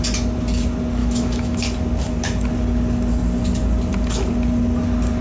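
Steady electrical hum in a small room, with scattered short clicks and light handling noises.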